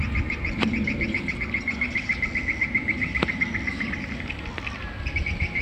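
An insect calling with a fast, even train of short high chirps, which thins out briefly about four seconds in and then picks up again, over a low rumble.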